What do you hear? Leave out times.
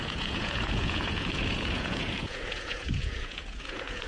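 Bicycle being ridden uphill: crackling rolling noise of the tyres on the path, with wind rumbling on the microphone in gusts.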